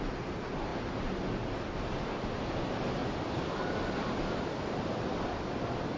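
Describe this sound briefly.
Ocean surf breaking and washing up the sand around the pier pilings: a steady rushing wash, with a low wind rumble on the microphone.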